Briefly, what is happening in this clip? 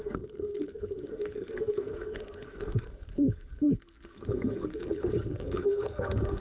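Underwater sound picked up by a camera in a waterproof housing during a dive: a steady muffled water noise with low rumbling, broken by scattered sharp knocks and clicks.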